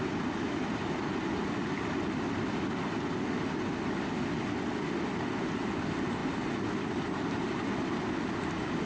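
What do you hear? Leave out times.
Shallow rocky river running over stones and small rapids, a steady rushing of water.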